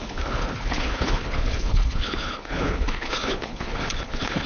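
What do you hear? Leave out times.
Mountain bike riding a rough dirt trail: tyres on dirt and the bike rattling over bumps, with sharp knocks from hits and a low rumble of wind.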